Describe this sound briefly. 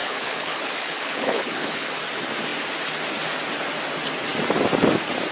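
Strong wind rushing over the microphone over the wash of rough sea below, with a few louder gusts or surges along the way.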